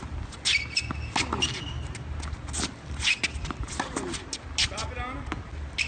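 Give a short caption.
Tennis balls struck by rackets and bouncing on a hard court in a baseline hitting drill: sharp pops.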